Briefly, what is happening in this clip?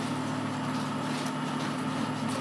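Hands peeling boiled eggs in a pot of water: wet squishing and light splashing, over a steady machine hum.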